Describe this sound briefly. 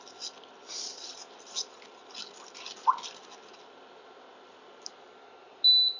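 Cumin seeds crackling in a little hot oil in a wok as a silicone spatula stirs them.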